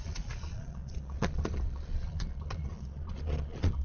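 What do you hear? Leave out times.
Double-stack container freight train crossing a steel railroad bridge overhead: a steady low rumble with frequent sharp clanks and clicks from the wheels and bridge.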